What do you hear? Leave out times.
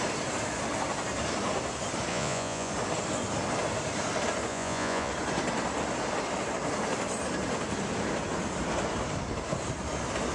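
Intermodal freight train cars, trailer flatcars and double-stack container well cars, rolling past: steel wheels running on the rails in a loud, steady rumble and rattle.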